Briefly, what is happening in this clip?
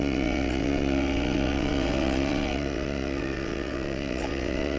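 Honda CRF250 Rally's single-cylinder four-stroke engine running steadily as the bike is ridden through soft sand.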